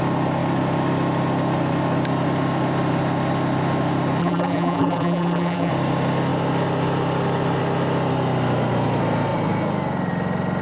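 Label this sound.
generator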